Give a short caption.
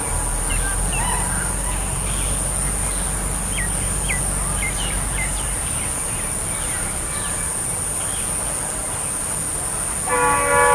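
Approaching Indian Railways ALCo diesel locomotive sounding its multi-tone horn.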